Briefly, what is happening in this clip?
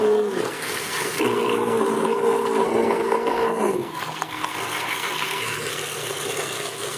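12 V RS-775 DC motor driving a small 3D-printed centrifugal water pump, its steady whine mixed with water churning and splashing in a bucket.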